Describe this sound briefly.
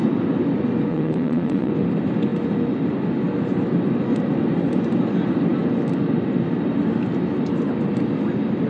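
Airbus A320 on final approach, heard from inside the passenger cabin: a steady rush of engine and airflow noise with a faint steady hum running through it.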